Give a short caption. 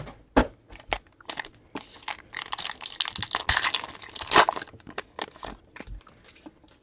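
Unboxing a Panini Certified football card box: cardboard and wrapping are handled and foil card packs are torn open, with three spells of crinkling and tearing and scattered knocks of the box and packs against the desk.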